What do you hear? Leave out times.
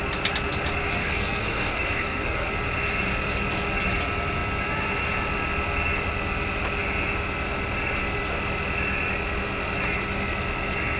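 Steady drone of a fishing vessel's engine heard inside the wheelhouse, with several constant hum tones.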